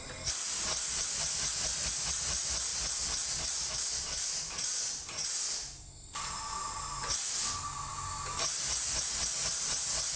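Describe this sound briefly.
Homemade steam-motorcycle engine running on compressed air (about 6 atmospheres), its exhaust hissing out in puffs.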